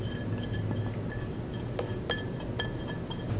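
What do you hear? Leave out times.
Spatula stirring thick chocolate batter in a glass bowl.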